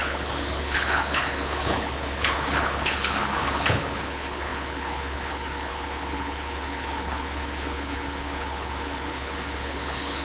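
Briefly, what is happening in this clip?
NASA Valkyrie humanoid robot's electric joint motors whining in short spells as it moves, with occasional knocks, over a steady machine hum.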